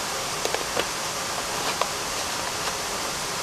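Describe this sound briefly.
Scattered light clicks and ticks of an Allen key and small screws being worked by hand while refitting a Honda CB500F's plastic side fairing panel, over a faint steady hiss.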